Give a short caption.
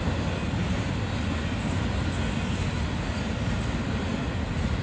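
Union Pacific double-stack intermodal train's container well cars rolling past close by.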